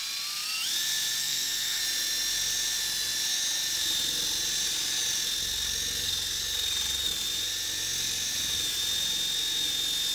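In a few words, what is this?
drill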